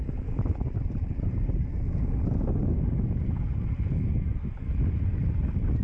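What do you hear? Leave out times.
Wind buffeting the microphone over the rumble of mountain bike tyres rolling fast down a dirt trail, with frequent small knocks and rattles from the bike over bumps.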